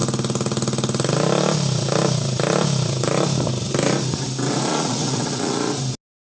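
Yamaha Jupiter Z motorcycle's four-stroke single-cylinder engine, swapped to a Vixion cylinder block with a Jupiter MX head, running on a stand: it idles steadily, then is revved in several quick throttle blips from about one and a half seconds in before settling back. The sound cuts off suddenly near the end.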